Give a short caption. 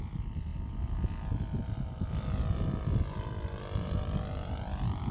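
The 150-size model engine of a radio-controlled scale monoplane running at speed in a low flyby.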